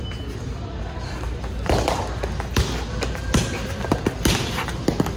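Punches landing on handheld focus mitts: a string of about seven sharp smacks, irregularly spaced, starting about two seconds in.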